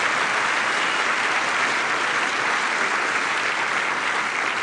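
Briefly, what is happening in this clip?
Audience applause.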